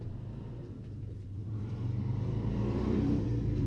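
Road traffic: a low, steady engine hum that grows louder from about halfway through as a vehicle accelerates past.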